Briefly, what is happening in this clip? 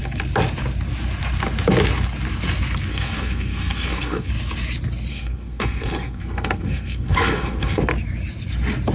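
Soft reformed cornstarch chalk being squeezed and crushed by hand: a steady soft crumbling and rustling of powder, broken by a few sharp snaps as pieces crack apart.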